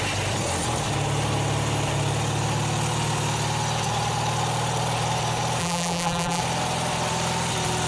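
1980 Yamaha XS650 parallel-twin engine running at a steady idle on choke, started with the rectifier/regulator unplugged.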